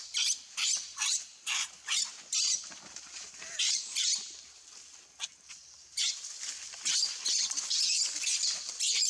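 Infant macaque screaming in short, shrill squeals, two to three a second, in distress while an adult grips and handles it. The squeals stop for about two seconds midway, then come thick again.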